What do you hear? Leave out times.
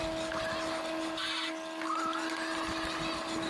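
Cyrusher Ranger fat-tyre e-bike's electric motor whining at one steady pitch as it rides over a rough grassy track, with the bike rattling and knocking over bumps and short brushing sounds from the tyres and vegetation.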